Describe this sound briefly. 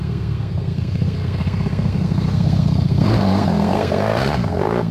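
Dirt bike engines revving hard on a steep muddy climb.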